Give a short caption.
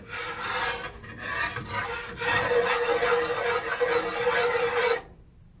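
Wire whisk scraping rapidly around a nonstick pan, stirring a flour-and-butter roux over low heat.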